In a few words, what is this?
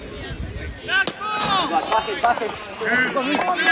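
shinty stick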